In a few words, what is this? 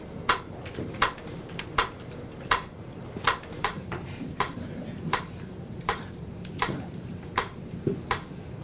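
metronome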